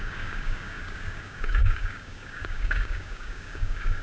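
Downhill mountain bike running fast over a dirt trail, heard from a helmet-mounted camera: steady rumble and hiss from wind and tyres, broken by sharp knocks and rattles as the bike hits bumps, the loudest thump about two seconds in.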